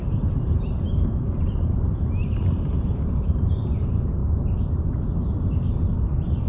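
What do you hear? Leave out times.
Birds chirping and calling over a steady low rumble of outdoor background noise.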